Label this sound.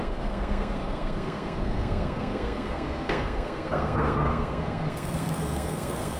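faucet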